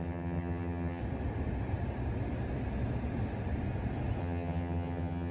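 Steady low rumble of a car driving, engine and road noise heard from inside the cabin.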